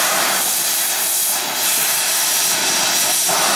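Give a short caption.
Twin-tip gas brazing torch flames hissing steadily while heating a pipe joint for brazing.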